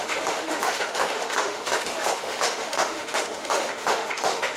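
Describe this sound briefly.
A roomful of people clapping their hands, many claps overlapping in a steady, unbroken patter.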